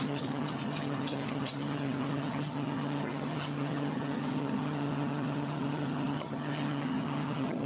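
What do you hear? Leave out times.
Vegetable peeler scraping the skin off a daikon radish in repeated short strokes, over a steady low hum.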